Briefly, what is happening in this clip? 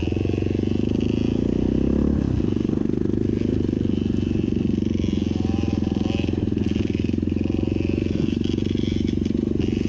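Honda XR single-cylinder four-stroke dirt bike engine running steadily under way, heard close from the bike itself.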